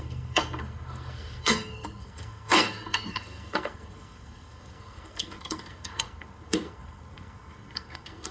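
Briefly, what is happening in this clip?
Metal clicks and taps of a brake pad being pushed up and seated in a Harley-Davidson front brake caliper.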